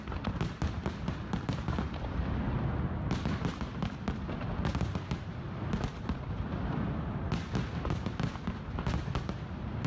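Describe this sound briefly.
Aerial fireworks display.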